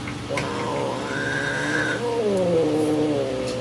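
Cat yowling a long, low, wavering threat call, starting about half a second in and dipping in pitch midway, in a territorial standoff between two cats.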